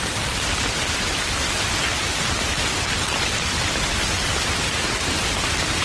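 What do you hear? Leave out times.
Steady soft rain.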